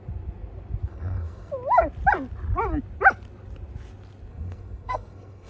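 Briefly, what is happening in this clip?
German Shepherd giving a quick run of about five short, high whining yips.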